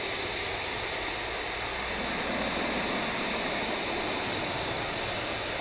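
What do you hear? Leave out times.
Steady rush of automatic car-wash water spray beating on the car's windscreen and body, heard from inside the car.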